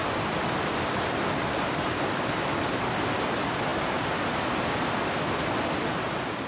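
Steady rush of a waterfall's falling water, fading out over the last second or so.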